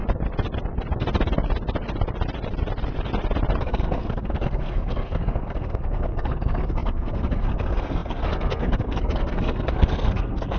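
Wind and road noise of a moving car, with the wind buffeting the microphone in loud, uneven gusts.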